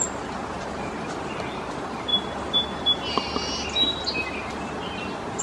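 Small birds chirping: a few short high chirps and a brief trill bunched in the middle, over a steady background hiss. A few light taps among them, a bird pecking seed on a wooden rail.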